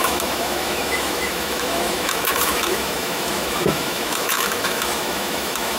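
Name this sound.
pliers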